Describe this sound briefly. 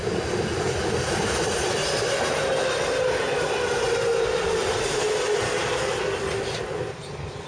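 A tram passing close by on street rails: running noise of wheels on track that swells as it comes alongside, with a whine that dips slightly in pitch.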